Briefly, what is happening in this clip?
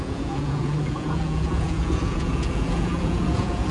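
Hong Kong electric double-decker tram running on its rails: a steady low rumble with a few short clicks.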